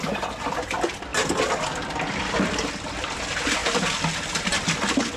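Water splashing as it is scooped and poured from a metal pot back into a chest-freezer ice bath, mixing the ice water so it is cold right through.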